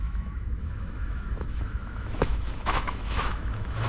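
Footsteps on the lake shore's gravelly sand and stones. A few crunchy steps begin about two and a half seconds in, over a low steady rumble.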